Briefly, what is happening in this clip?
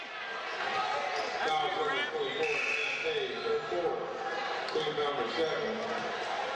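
Echoing gym sound of a girls' basketball game: a basketball bouncing on the hardwood under a steady wash of crowd voices.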